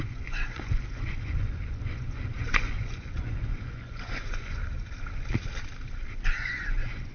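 Steady low rumble of a fishing boat on the water, with a few scattered knocks from gear being handled on the deck.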